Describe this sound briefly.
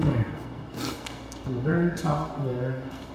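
Repeated clinks and knocks of metal-lidded dispensers, bowls and bottles being set down and moved around on a countertop and wire rack, with an indistinct voice at times.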